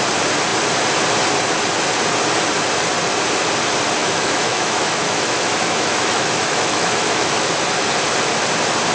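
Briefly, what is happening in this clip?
Amana Cool Zone 18C3MD 18,000 BTU wall air conditioner running steadily in cooling mode: a loud, even rush of air from its fan over the hum of its rotary compressor. It is working properly under a light load.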